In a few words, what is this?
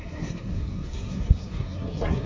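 dog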